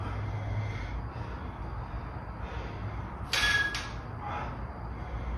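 A lifter's breaths during bench press reps: short, forceful puffs, the loudest a little over halfway through, over a low steady hum.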